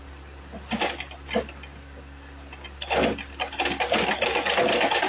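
Sewing machine stitching a seam. Two light clicks come about a second in, then from about three seconds in the machine runs in a rapid, even clatter of stitches.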